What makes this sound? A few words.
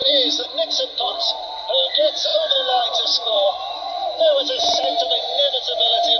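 commentary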